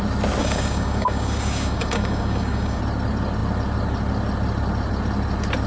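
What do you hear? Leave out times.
Jaguar XF's 3.0-litre V6 turbodiesel idling, a steady low drone heard from inside the cabin.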